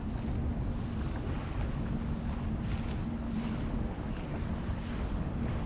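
Sea-Doo Fish Pro jet ski running at speed over ocean chop: a steady engine drone under rushing water and spray off the hull, with wind buffeting the microphone. The spray hisses louder in a few short bursts as the hull meets waves.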